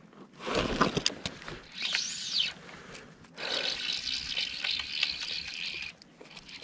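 Fly reel drag whirring as a hooked trout pulls line off it: a short run about one and a half seconds in that rises and falls in pitch, then a longer steady buzz of about two and a half seconds that cuts off suddenly.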